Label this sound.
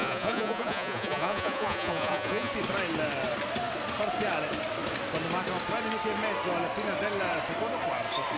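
horn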